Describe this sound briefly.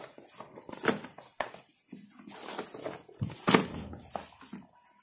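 Sheets of paper rustling and sliding as they are moved about and lifted on a file board, in a run of short irregular scrapes and rustles.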